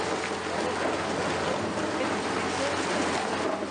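Concrete crumbling and rubble pattering down in a continuous dense crackle as a CAT 336E excavator breaks into a concrete wall, over the steady running of the excavator's diesel engine.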